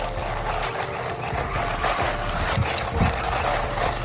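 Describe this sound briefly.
Eachine EAT10 1/18-scale brushless RC truck driving across loose gravel: a steady noise from its motor and tyres.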